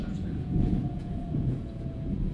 Buchberger Str., Berlin, Deutschland - S5 Recording, Station Lichtenberg
This recording was done inside the S5, with a zoom microphone. The recording is part of project where i try to capture the soundscapes of public transport ( in this case a train)